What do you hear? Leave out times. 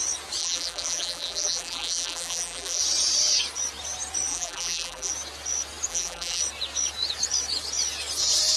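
Tropical forest chorus of birds and insects.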